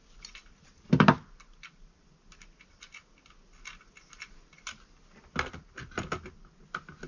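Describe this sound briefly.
Small clicks, taps and rattles of a chainsaw's bar, chain and a hand tool being handled while the chain is fitted and tensioned.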